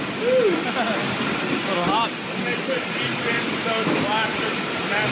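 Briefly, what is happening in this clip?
Brewery bottling-line machinery running.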